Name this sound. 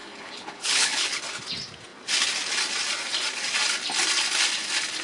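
aluminium foil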